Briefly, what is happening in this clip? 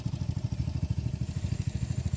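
An engine running steadily, a constant low rumble with an even pulse.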